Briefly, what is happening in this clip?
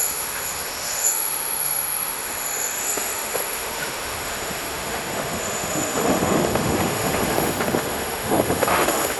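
Downtown street traffic noise.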